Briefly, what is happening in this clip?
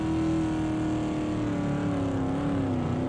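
Small-block Chevy V8 of a cracker box race boat running hard at high revs, its pitch dipping briefly several times and climbing back.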